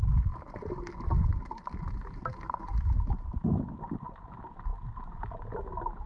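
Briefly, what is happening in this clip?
Underwater sound: muffled gurgling and low rumbles of moving water and bubbles.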